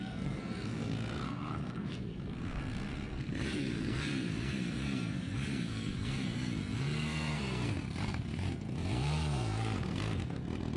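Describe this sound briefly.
Several motocross dirt bike engines racing on the track, revving up and down as the riders work the throttle.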